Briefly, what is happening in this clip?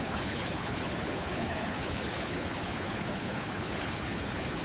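Steady rushing of river water, an even wash of noise that stays at the same level throughout.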